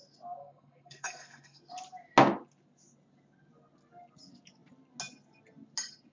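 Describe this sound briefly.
Metal spoon clinking and scraping on a plate, with a few sharp clinks of tableware.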